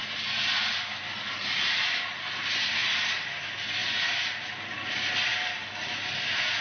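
Peanuts tumbling in the rotating drum of a small gas-fired roaster. It makes a swishing rush that swells and fades about once a second, over the steady low hum of the running machine.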